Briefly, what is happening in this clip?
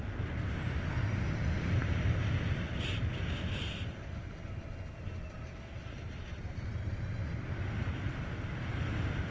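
Wind rushing over the microphone on a moving Volta BCN Sport electric motorcycle, a deep rumbling noise that swells and eases several times as the speed changes.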